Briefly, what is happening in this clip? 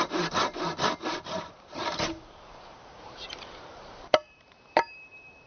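Silky Bigboy 2000 folding pull saw cutting through a wooden pole in quick, even strokes, with a few brief pauses.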